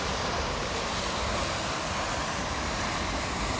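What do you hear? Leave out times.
Water gushing out of a dam's open bottom sluice outlet and churning in the river below: a steady, unbroken rush of white water.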